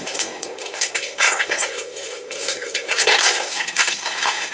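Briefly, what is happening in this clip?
Handling noises from a padded tailgate pad being worked over a pickup's tailgate: rustling, scraping and light knocks.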